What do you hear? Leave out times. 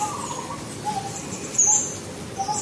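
Outdoor birdsong, fairly quiet.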